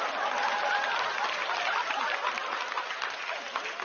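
Studio audience applauding, dying down toward the end.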